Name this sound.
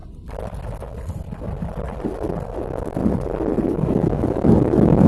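jet engine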